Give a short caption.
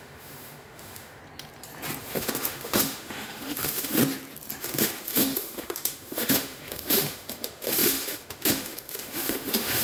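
Plastic courier bag and packing tape being torn and crinkled open by hand.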